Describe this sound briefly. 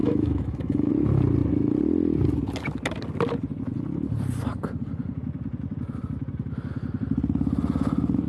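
Hero Xpulse 200's single-cylinder four-stroke engine revving in repeated short bursts on and off the throttle at low speed on a rough dirt trail, with occasional clatters and scrapes.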